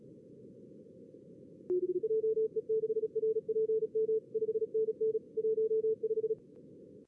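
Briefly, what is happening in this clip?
Fast Morse code (CW) tones from simulated contest stations in a logger's practice mode, keyed in two slightly different pitches, over a steady hiss of simulated receiver noise.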